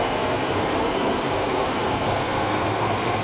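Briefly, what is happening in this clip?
Class 33 locomotive's Sulzer 8LDA28 eight-cylinder diesel engine running loud and steady, heard from inside the engine room.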